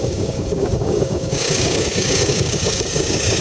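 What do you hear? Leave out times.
Bench buffer motor running steadily with its compound-loaded buffing wheel spinning.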